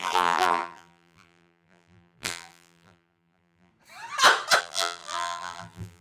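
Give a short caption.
Short bursts of a man's voice in a small room.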